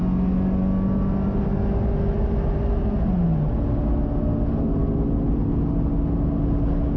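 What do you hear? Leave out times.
Race car engine heard from inside the cockpit, pulling hard with its pitch climbing slowly.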